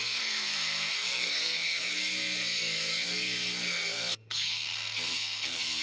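Ryobi cordless angle grinder with a cutting disc running under load as it cuts through the temporary deck, its motor pitch wavering as the load changes. It cuts out for a split second just under four and a half seconds in, then runs on.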